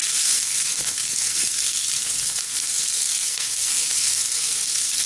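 Onion, capsicum, green chillies and garlic sizzling in hot oil in a frying pan while being stirred with a silicone spatula. The steady sizzle has a few light clicks of the spatula against the pan.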